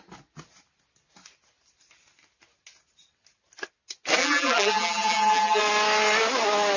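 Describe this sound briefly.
Cordless, battery-powered BlendLive&Go personal blender running, a few light handling clicks.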